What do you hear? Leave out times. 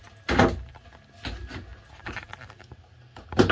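Several dull knocks and bumps against wooden cabin joinery, with handling rustle between them.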